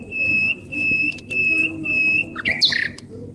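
A bird calling: a run of about five evenly spaced whistled notes at one steady pitch, roughly two a second, then a quick burst of squawky, gliding chirps just before three seconds in.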